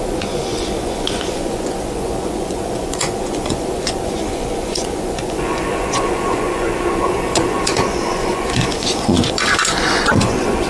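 Small, scattered clicks and taps of a soldering iron tip and a metal tool against a circuit board while a component is being desoldered, with a cluster of louder knocks near the end as the board is picked up and handled.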